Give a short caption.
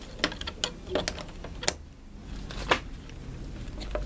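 Irregular small metallic clicks and scrapes of a thin tool being worked in a doorknob's keyhole, trying to pick the lock.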